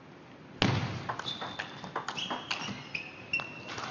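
Table tennis rally: the plastic ball clicking sharply off the paddles and table in quick, uneven succession, starting with a loud click about a second in. Short high squeaks, typical of shoes on the court floor, come in among the clicks.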